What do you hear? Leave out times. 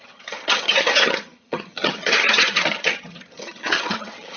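A clear plastic zip-top bag crinkling and rustling in several irregular bursts as a hand and a plastic measuring spoon dig into the baking soda inside it.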